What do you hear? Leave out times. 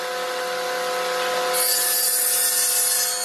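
Table saw running with a steady hum, its spinning blade crosscutting small wooden slats at an angle.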